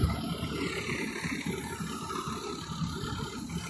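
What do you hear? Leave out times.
A vehicle engine running with a low rumble.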